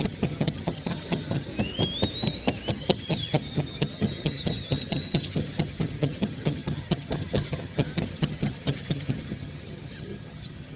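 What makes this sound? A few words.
horse hooves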